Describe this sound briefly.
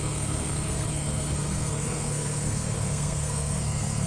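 Atlas Copco 75 kW permanent-magnet, inverter-driven rotary screw air compressor running loaded. It makes a steady loud hum with several constant tones over a high hiss.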